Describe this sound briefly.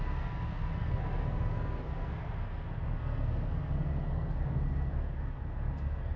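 Idling semi-truck diesel engines, a steady low drone.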